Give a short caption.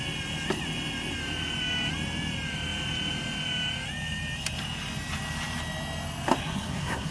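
Electric hydraulic pump motor of a radio-controlled excavator whining steadily, its pitch dipping and recovering as the load changes while the bucket digs.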